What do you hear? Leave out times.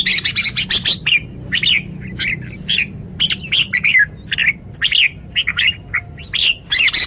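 Caged red-whiskered bulbul singing and calling: rapid runs of short, sharp chirping notes repeated throughout, with a few lower, rougher calls in between.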